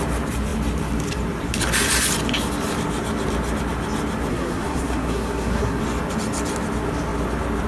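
A brief scratchy rub of hand and paper across the paper-covered cardboard about one and a half seconds in, while glue is squeezed along the edge; a faint steady low hum lies underneath.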